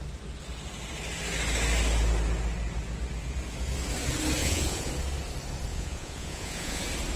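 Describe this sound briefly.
Vintage cars driving past one after another, each one's engine and tyre noise swelling and fading as it goes by. Two short car-horn toots come in the later part.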